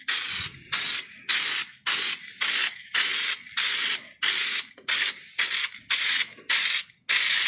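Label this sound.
aerosol spray can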